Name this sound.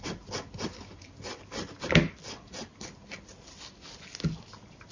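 mushroom peeling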